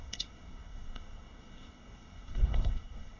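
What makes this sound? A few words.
scissors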